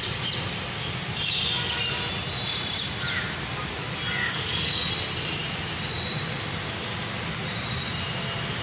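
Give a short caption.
Outdoor ambience: birds calling and chirping on and off over a steady low rumble.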